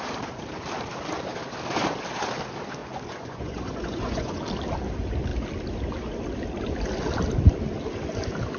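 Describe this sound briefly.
Seawater lapping among breakwater rocks, with wind on the microphone.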